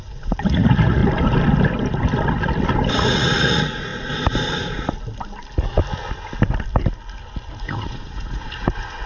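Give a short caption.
Underwater sound through a diving camera.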